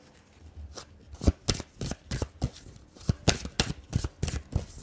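A deck of tarot/oracle cards being shuffled by hand: a quick, uneven run of card slaps, about three or four a second, starting about one and a half seconds in.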